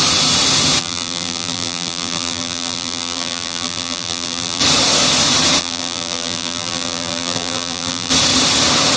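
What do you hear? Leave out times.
Horizontal band sawmill running and sawing through a teak log: a steady, loud hiss of the blade in the wood over a constant low machine hum.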